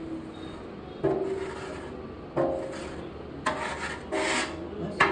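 Spatula scraping a large cooking pan in repeated rasping strokes, about five of them, the first about a second in and coming closer together towards the end.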